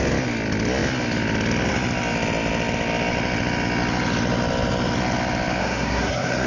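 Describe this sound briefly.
Small petrol engine of a go-ped style scooter running steadily at idle.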